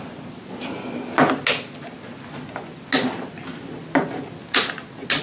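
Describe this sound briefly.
A scattered series of sharp clicks and knocks, irregularly spaced, over a quiet room background.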